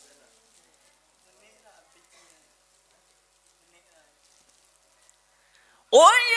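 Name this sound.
chanting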